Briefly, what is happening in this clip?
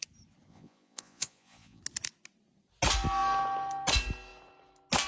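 Nagant M1895 revolver: sharp metallic clicks as its action and cylinder are worked by hand.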